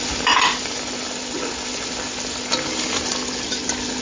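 Tomato-sauce vegetable stew sizzling in a pot as it is stirred, with a quick cluster of sharp knocks of the spoon against the pot about half a second in.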